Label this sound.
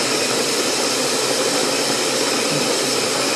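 coffee grinder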